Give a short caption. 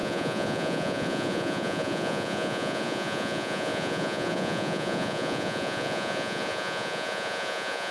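Home-built turbocharger gas turbine engine running.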